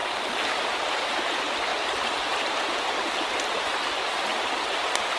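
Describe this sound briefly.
Shallow river running over stones: a steady rushing of water.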